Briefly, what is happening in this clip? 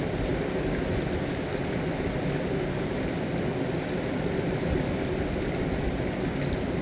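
Rushing water of the Brooks Falls whitewater rapid, a steady roar with no let-up.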